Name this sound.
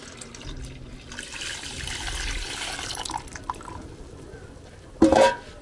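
pouring liquid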